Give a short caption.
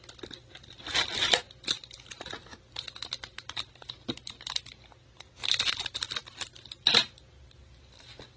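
Baseball trading cards being flicked and slid against each other in a series of small dry clicks and rustles.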